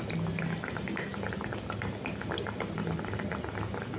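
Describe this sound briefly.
Malpua batter deep-frying in hot oil in a kadai: a steady bubbling sizzle with many small crackles.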